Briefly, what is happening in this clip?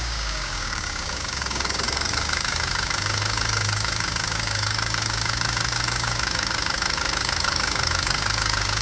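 2006 UD/Nissan J05D-TA 4.7-litre turbo diesel engine running. It idles.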